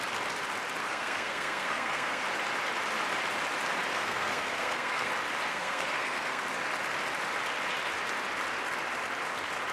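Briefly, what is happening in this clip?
Large audience applauding.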